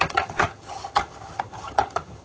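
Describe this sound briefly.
Plastic bottom cover of a laptop being pressed down around its edges, its retaining clips snapping into place in a string of sharp, irregularly spaced clicks.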